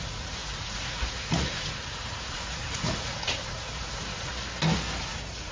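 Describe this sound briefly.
Vegetables and chow mein noodles frying in a pan with a faint steady hiss as they are tossed with two spatulas, with a few knocks of the spatulas against the pan.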